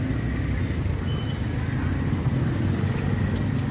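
Steady low rumble of street background noise with traffic hum, and a few light clicks near the end.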